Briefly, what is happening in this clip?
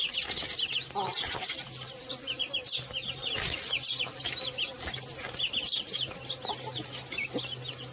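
Chickens clucking, mixed with quick runs of high chirps.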